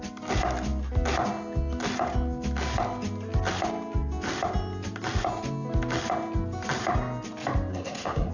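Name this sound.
knife chopping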